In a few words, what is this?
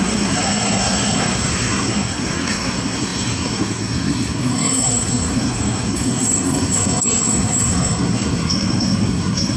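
traffic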